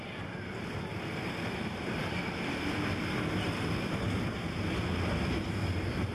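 Elevated electric tram cars rolling along a steel trestle overhead: a steady rumble of wheels on rails and steel girders, growing louder.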